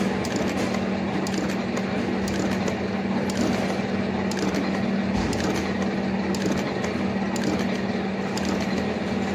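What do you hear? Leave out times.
Soap-making machinery running.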